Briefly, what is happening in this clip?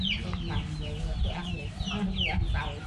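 Chickens calling.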